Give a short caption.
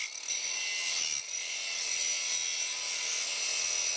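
DeWalt DCG412B 20V cordless angle grinder's 5-inch grinding wheel cutting through a large steel bolt.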